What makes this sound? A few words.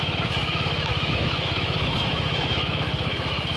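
motorcycle engine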